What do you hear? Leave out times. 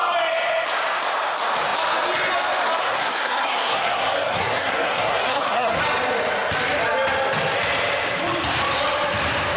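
Basketball game in a gym with a wooden floor: the ball bouncing repeatedly on the boards, with players' voices calling out throughout.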